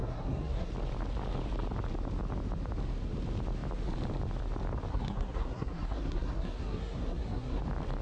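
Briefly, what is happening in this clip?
Wind buffeting a camera microphone, a steady loud rumble with hiss.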